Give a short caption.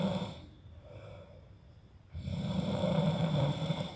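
A sleeping man snoring in a steady rhythm.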